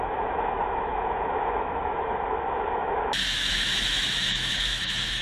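Steady roar of a motorcycle riding at speed, engine and wind rush on the helmet-camera microphone. About three and a half seconds in the roar abruptly turns brighter and hissier.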